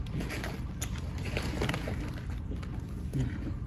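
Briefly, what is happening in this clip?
A Doritos chip bag crinkling in hand as it is shaken and tipped.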